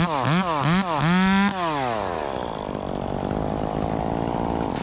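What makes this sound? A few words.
chainsaw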